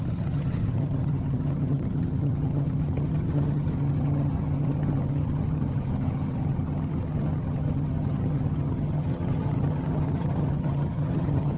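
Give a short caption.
Engine of a small aircraft running steadily, heard from inside the cabin.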